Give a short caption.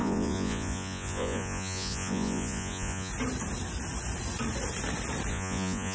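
Ribeye steaks sizzling on a gas grill while they are flipped with metal tongs, with a few knocks and clinks of the tongs on the grate.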